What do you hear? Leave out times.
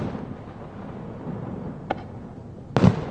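Aerial firework shells bursting.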